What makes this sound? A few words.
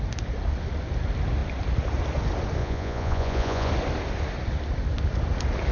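ocean waves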